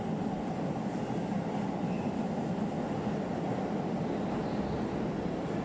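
Keisei 3050-series electric train passing through the station at speed close alongside the platform: a loud, steady noise of wheels on rail and carriages rushing past.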